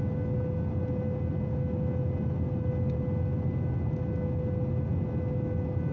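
Airbus A320 cabin noise on approach with the flaps extended, heard from a window seat over the wing: a steady, loud rumble of engines and airflow with a steady whine above it.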